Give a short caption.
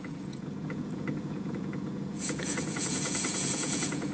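Myford ML7 metal lathe running with a steady hum.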